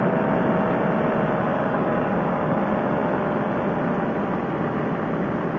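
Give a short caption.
Fresh Breeze Monster paramotor engine running steadily in flight, a constant drone mixed with wind rush.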